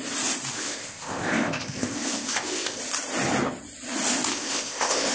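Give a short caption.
Dry, dusty dirt being crushed and crumbled by hand.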